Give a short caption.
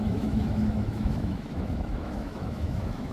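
Boat engines running at speed: a low, steady engine hum over the rush of churning water and wind.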